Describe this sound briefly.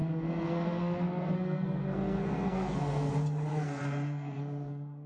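Toyota Altis race car engines running hard at a steady high pitch, shifting pitch a couple of times.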